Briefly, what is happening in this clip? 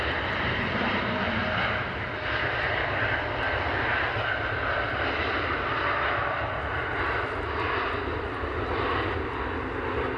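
Boeing 787-9 Dreamliner's jet engines at takeoff thrust as the airliner rolls down the runway and lifts off. It is a steady, loud engine noise with whining tones that slowly fall in pitch as the aircraft passes.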